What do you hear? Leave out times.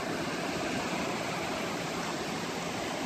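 Sea surf breaking and washing on the shore, a steady, even rushing sound.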